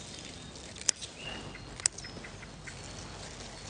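Scissors snipping through perpetual spinach (chard) stalks: two sharp snips about a second apart, with a few small ticks after the second, over quiet outdoor background.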